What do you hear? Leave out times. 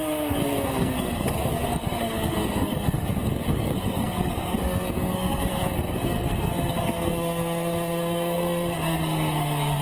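Onboard sound of an Aprilia RSV4's V4 engine ridden hard on track, over heavy wind rush.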